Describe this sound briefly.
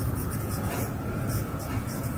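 Writing by hand on a paper textbook page: faint scratching strokes of the writing tip on paper.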